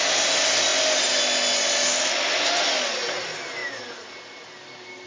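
Mitre saw running and crosscutting a wooden board. About two and a half seconds in the cut ends and the motor winds down, its whine falling away.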